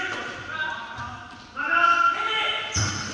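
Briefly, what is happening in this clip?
Players calling and shouting to each other during an indoor football game in a sports hall.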